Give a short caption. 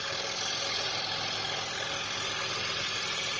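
20-inch Delta scroll saw running steadily, its reciprocating blade cutting a shape out of a thin wooden board.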